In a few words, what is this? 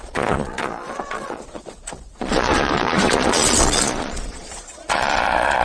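breaking objects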